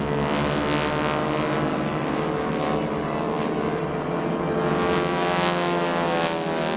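Radial engines and propellers of a formation of North American T-6 Texans running overhead. Their pitch bends up and down as the aircraft sweep past.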